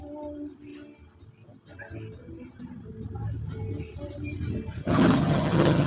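Crickets chirping steadily in the background. About four and a half seconds in, a loud, rough rushing noise starts suddenly and becomes the loudest sound.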